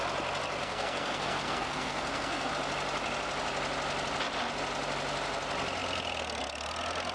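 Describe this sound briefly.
Massey-Harris 333 row-crop tractor engine running steadily, its note shifting a few times as the tractor drives off across the field and back.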